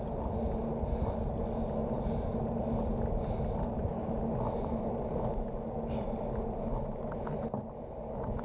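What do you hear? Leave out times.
Road bike rolling at speed on wet pavement: steady tyre and wind noise on the handlebar-mounted camera, with scattered sharp rattles and knocks as the bike goes over bumps and cracks in the road.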